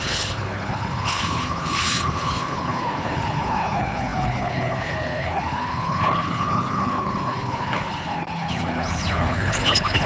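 Emergency vehicle siren in a slow wail: the pitch sweeps quickly up and then falls slowly, about every four seconds, twice over, above a low steady hum.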